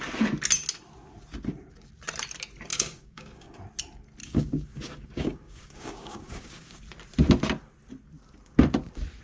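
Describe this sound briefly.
Irregular handling noise: knocks, scrapes and rustling as cloths and a plastic tub are moved around in the cabinet under a kitchen sink.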